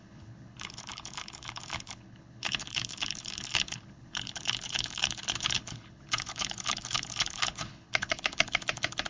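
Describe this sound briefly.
Fast typing on a 60% custom mechanical keyboard with lubed Kailh Speed Bronze clicky switches in an aluminium Tofu case: a dense clatter of keystrokes.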